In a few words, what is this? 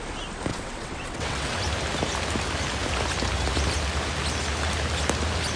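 rain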